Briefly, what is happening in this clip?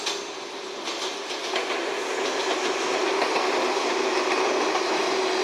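Three-car train of two Kumoya 145 cars and the original-livery Kuha 117-1 rolling past close by.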